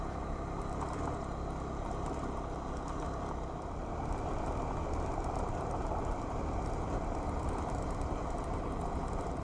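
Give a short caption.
Motorcycle engine running steadily under way, with wind rush on the rider's camera microphone.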